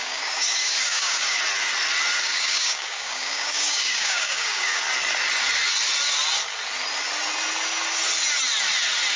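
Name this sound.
power tool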